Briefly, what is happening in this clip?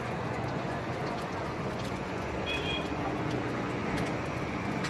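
Eggs sizzling on a large flat iron griddle, mixed with passing street traffic, with a few sharp clinks of steel utensils.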